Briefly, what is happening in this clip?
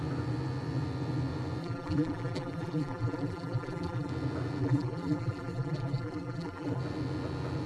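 Weil-McLain gas-fired hot water boiler running, a steady burner rumble and hum with a faint high whine over it, the burner turned down on its gas valve to bring down high carbon monoxide.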